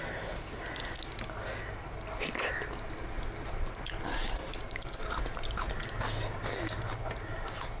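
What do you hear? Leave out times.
Close-miked chewing of a hand-eaten mouthful of khichdi.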